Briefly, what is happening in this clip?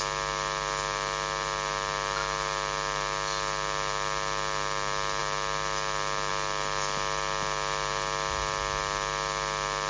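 Steady electrical mains hum with many overtones, unchanging in level throughout.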